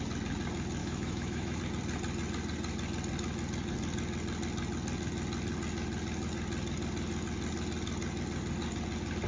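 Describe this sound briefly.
Panther Ausf A tank's engine idling steadily at low revs, a constant deep mechanical running sound with no revving.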